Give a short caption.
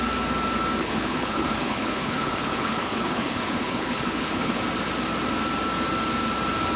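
Hauser S 35-400 CNC jig grinder switched on and running: a steady mechanical hum and hiss with a thin, high, steady whine.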